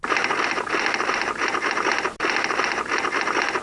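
Dense, rapid clattering noise on the game footage's soundtrack, with a brief break a little over halfway through, cut off abruptly just before the end.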